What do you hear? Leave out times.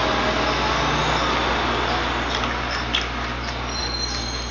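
A road vehicle passing outside.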